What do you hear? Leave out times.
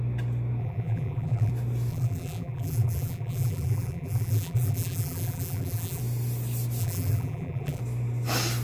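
A steady low hum runs under everything.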